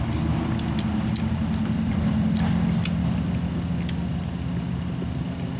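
Small wet clicks and smacks of someone eating with his fingers, licking them and pulling meat off a cooked pigeon, scattered over a steady low hum that swells a little about two to three seconds in.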